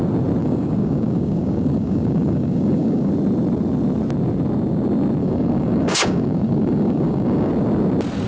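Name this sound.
helicopter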